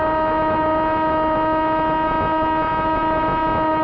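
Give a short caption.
Sonic Modell AR Wing's electric motor and propeller whining loudly at a steady, unchanging pitch, heard through the onboard camera over a rush of air noise: the wing is cruising at constant throttle.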